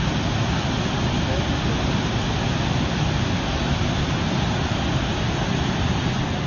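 Large waterfall pouring steadily, a dense, even rush of falling water. The sound turns a little duller near the end.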